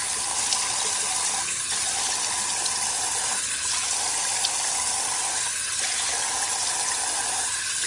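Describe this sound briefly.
Tap water running into a sink while a face is rinsed by hand.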